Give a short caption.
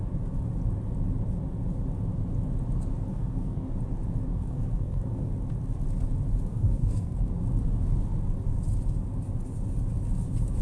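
A car's engine and tyre road noise heard from inside the moving car's cabin.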